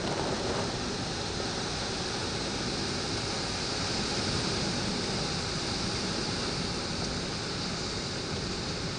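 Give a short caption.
Heavy thunderstorm rain pouring down in a steady, even hiss on pavement and roofs.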